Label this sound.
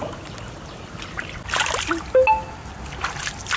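water splashing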